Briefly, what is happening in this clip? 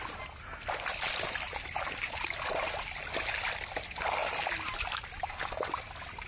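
Irregular splashing and sloshing of shallow muddy water as hands grab at fish and a metal pot is dragged and scooped through it.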